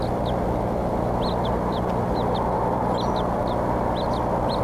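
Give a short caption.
Bald eaglets peeping while being fed, in quick runs of short high chirps.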